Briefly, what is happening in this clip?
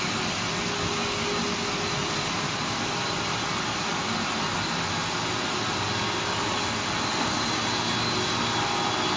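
Running machinery of a PVC pipe extrusion line.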